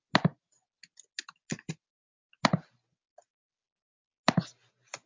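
Scattered clicks of a computer mouse and keyboard keys: about fifteen short, sharp clicks, some in quick pairs, with a lull of over a second in the middle.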